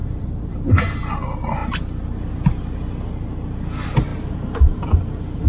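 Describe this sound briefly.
Mountune M330-tuned Ford Focus ST Mk4's 2.3-litre EcoBoost four-cylinder engine with road rumble while driving.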